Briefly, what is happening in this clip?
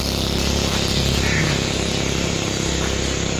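Crickets chirring steadily as an even high-pitched background over a low rumble.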